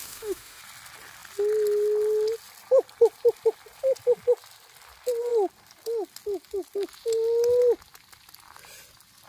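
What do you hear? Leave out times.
A man's wordless vocalizing.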